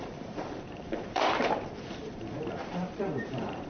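A single loud, sharp clack about one and a half seconds in, ringing briefly before it dies away, over faint footsteps on pavement and faint distant voices.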